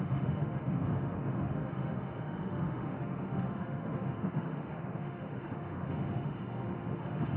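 Steady low rumble of car cabin noise, from road and engine, heard from inside the car.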